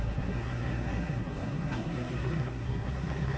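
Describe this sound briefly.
A vehicle engine running steadily.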